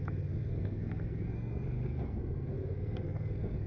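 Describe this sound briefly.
Motorcycle engine running steadily at town speed, with wind rushing past the bike-mounted microphone.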